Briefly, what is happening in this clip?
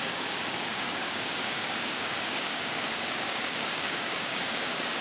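Steady rush of Enfield Creek's water cascading through the shale gorge.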